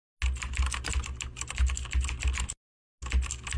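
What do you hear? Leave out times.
Computer keyboard typing.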